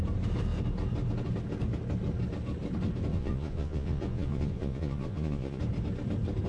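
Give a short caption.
Boat engine running steadily with a low, even hum.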